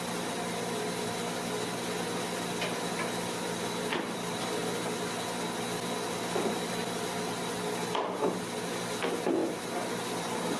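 Steady hiss and hum of workshop machinery running, with a few sharp wooden knocks as the cut bamboo butcher-block pieces are handled on the CNC router table, the loudest cluster about eight to nine and a half seconds in.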